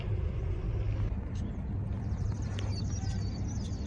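Steady low rumble of a car engine moving slowly. Several faint, high bird chirps come in over it in the second half.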